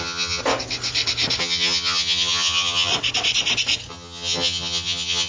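220-grit sandpaper rubbed by hand over a cork saxophone key riser to round its edges: rapid, even scratchy strokes with a short pause about four seconds in.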